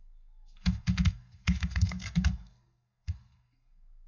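Typing on a computer keyboard: two quick runs of keystrokes in the first half, then a single keystroke near the end.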